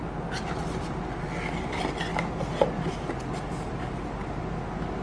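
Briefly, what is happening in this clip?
Cardboard blind box and a picture card handled by hand.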